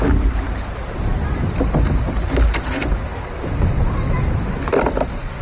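Kayak running a shallow, rocky riffle: a few sharp knocks and splashes from the paddle and hull, about four in all, over a steady low rumble of moving water.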